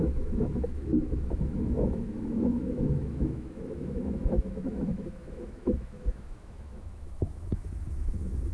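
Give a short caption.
Flowing stream water heard from underwater as a low, muffled rumble, with scattered irregular clicks and knocks of gravel and small stones in the current.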